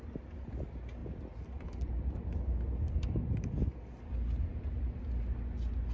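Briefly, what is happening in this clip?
Wind buffeting the phone's microphone outdoors.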